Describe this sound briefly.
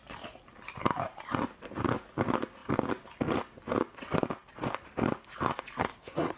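Hard clear ice being bitten and chewed close to a lapel microphone.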